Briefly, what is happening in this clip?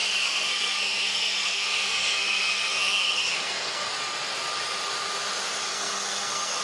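CNC router spindle cutting aluminium alloy sheet: a steady whirring machine noise with a thin whine.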